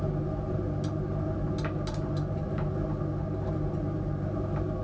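Steady hum of a laboratory fume hood's exhaust fan, with a glass stirring rod clinking against the side of a glass beaker several times while stirring.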